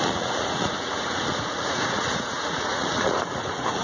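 Steady rush of water along the hull of a sailboat under way, with wind buffeting the microphone. A few light knocks near the end.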